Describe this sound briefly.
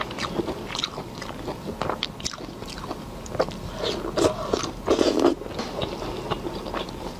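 Close-miked biting and wet chewing of soft, sauce-coated braised food, with irregular mouth clicks and smacks.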